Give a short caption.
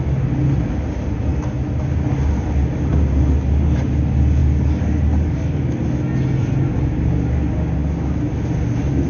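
Hands stirring, scooping and rubbing loose dry cement powder in a metal basin, with faint light ticks from the powder, over a steady low rumble.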